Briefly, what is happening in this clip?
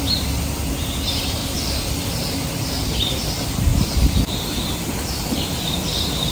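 Small birds chirping again and again over a low outdoor rumble.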